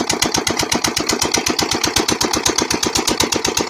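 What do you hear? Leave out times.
Petter-type single-cylinder diesel engine running steadily, a fast even chug of firing strokes, as it belt-drives a water pump.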